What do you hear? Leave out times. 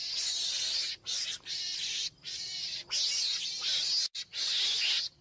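Mongoose calling: loud, high-pitched chattering squeals in quick runs of short bursts with brief gaps between them.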